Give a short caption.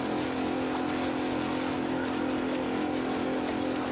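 Small fishing boat's engine running steadily under way, a constant pitched hum.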